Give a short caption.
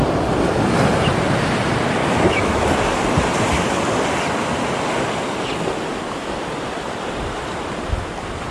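Sea waves washing and surging, with wind buffeting the microphone.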